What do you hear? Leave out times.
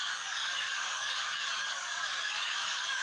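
A flock of parrots and macaws calling over one another, a dense, unbroken chatter of screeches and squawks, with a thin steady high whine underneath.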